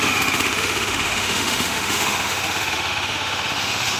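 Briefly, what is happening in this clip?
VST power tiller's engine running steadily with a fast, even pulsing beat as the machine tills soil.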